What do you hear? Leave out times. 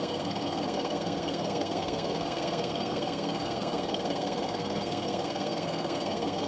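Cine film projector running: a steady mechanical whir and rattle that holds at one pitch and level throughout.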